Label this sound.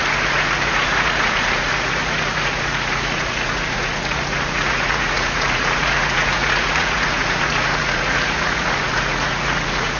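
audience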